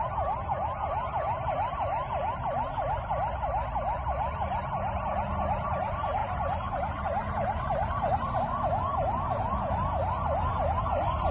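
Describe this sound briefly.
Fire engine sirens.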